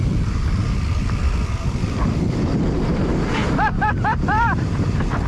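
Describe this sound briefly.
Wind buffeting the handlebar-mounted camera's microphone and tyre noise rolling over a dirt trail, a loud, steady rumble from a moving mountain bike.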